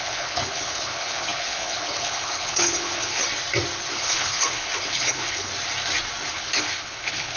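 Ginger-garlic paste and fried onions sizzling in mustard oil in a kadai, stirred with a metal spatula that knocks against the pan a few times.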